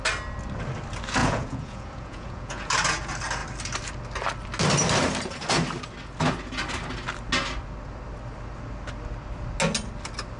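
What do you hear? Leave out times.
Pieces of scrap clattering and banging as they are pulled from a pickup truck bed and thrown onto a scrap pile, in several separate crashes.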